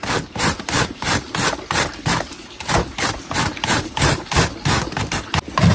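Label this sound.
scraping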